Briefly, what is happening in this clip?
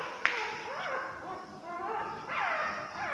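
Newborn puppies squealing and whimpering: a string of high cries that each fall in pitch.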